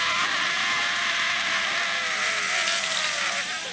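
A red-hot branding iron sizzles against a man's skin in a loud, steady hiss, with his long, strained cry underneath. Both fade out near the end.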